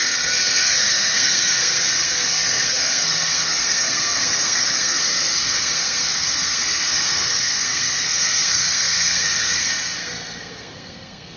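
Steady high hiss that thins out and drops in level about ten seconds in.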